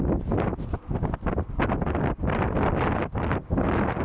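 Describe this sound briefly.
Wind blowing across the phone's microphone: a continuous low rush that flutters and gusts throughout.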